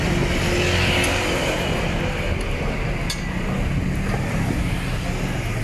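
Street traffic with a motor vehicle engine running steadily, plus a few sharp clicks near the end.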